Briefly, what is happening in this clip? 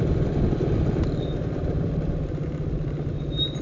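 Motorcycle engine running steadily at low speed while riding, a fast, even low throb.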